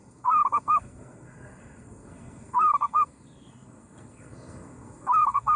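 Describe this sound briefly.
Zebra dove (perkutut) calling. It opens with a quick run of about seven short notes.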